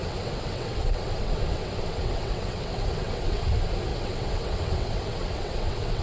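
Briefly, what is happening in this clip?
Steady rushing outdoor noise of wind and water around a small wooden canoe.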